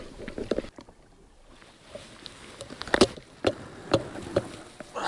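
A low rushing noise that cuts off about half a second in, then a few scattered footsteps scuffing and knocking on shoreline rock and sand.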